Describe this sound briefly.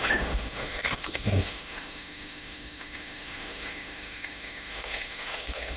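Steady, high-pitched chorus of insects in the grass.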